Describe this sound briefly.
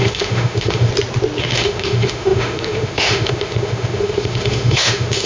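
A stiff plastic blister pack on a cardboard backing card being handled, rustling, with several sharp plastic clicks.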